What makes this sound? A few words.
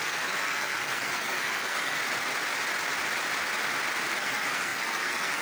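rain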